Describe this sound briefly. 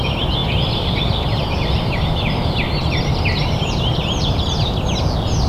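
Busy chorus of many small birds chirping and trilling, with calls overlapping throughout, over a steady low rumble.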